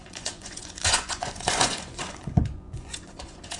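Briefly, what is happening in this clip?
Plastic Topps baseball card pack wrappers being torn open and crinkled by hand, pack after pack, in irregular bursts.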